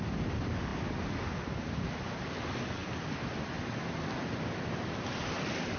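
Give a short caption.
Ocean surf breaking and washing over a rocky reef shelf, with wind buffeting the microphone.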